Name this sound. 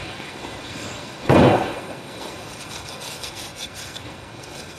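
workbench knocks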